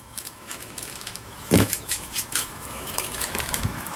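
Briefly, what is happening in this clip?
A few sharp knocks and clicks over faint background noise.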